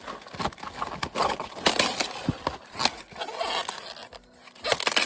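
Outer leaves of a red cabbage being snapped off at the stem and pulled away: a run of irregular crisp cracks with leafy rustling in between.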